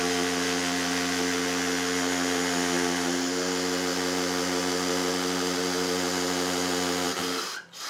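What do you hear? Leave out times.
Mollar MLR-CID20500-U cordless hammer drill with a brushed (carbon-brush) motor, running steadily in hammer mode at low speed as an 8 mm bit bores into a lightweight aerated concrete (hebel) block.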